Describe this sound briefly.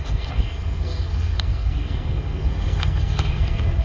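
Birds chirping.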